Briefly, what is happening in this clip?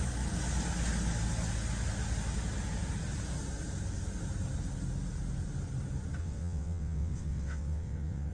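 Camper van driving, heard from inside the cab.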